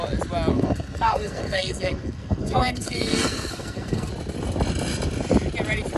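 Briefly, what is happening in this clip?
Strong wind buffeting the microphone, a dense low rumble, with a woman talking underneath and her words largely drowned out.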